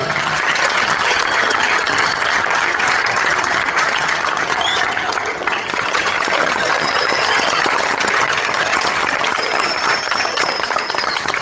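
A large theatre audience applauding in a dense, steady clatter of claps, with a few high whistles among it. The orchestra's last chord dies away just as the clapping starts, and the applause fades out near the end.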